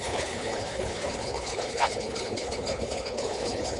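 A loaded container freight train's wagons rolling slowly past at walking pace: a steady rumble of steel wheels on the rails, with a single short knock about two seconds in.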